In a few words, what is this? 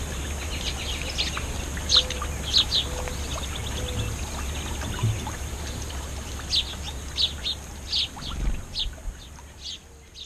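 bird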